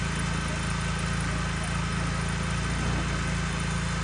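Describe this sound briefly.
A vehicle engine running steadily, heard in separate cut shots. In the louder middle shot the engine note rises and falls as the vehicle drives.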